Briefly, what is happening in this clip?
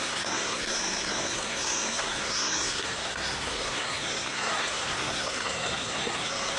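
Water from the Fontana del Pantheon's spouts splashing and trickling steadily into its marble basin.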